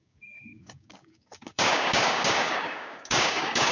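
A shot timer beeps once; about a second later a Ruger Max 9 9mm micro-compact pistol fires five shots: three quick ones about a third of a second apart, then a short pause and two more.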